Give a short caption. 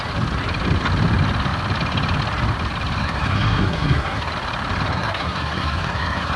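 Tractor engine running close by as the tractor works a plough along the furrow, a low rumble that swells and eases a few times.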